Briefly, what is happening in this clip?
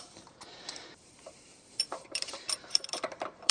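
Hand tools and bolts clinking, ticking and scraping on metal as the charge pump is unbolted and lifted off a Twin Disc torque converter housing. The knocks and clicks come at irregular times, with a few brief scraping bursts.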